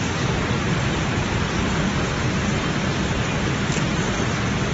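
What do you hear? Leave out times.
Evening outdoor ambience: a steady low rumble with high-pitched insect chirps coming in short, irregular pulses.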